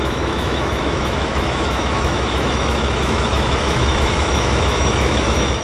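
Crane truck engine running steadily, a low rumble with hiss above it.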